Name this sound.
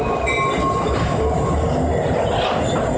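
freight train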